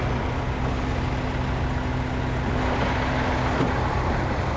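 Tractor engine running steadily at low revs, with a steady higher hum that stops about four seconds in.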